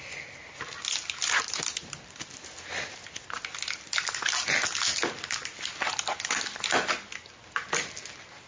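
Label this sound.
foam beads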